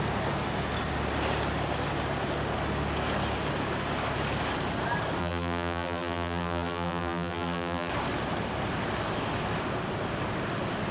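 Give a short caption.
Tour boat under way: the steady hum of its engine under the rush of water along the hull and wind on the microphone.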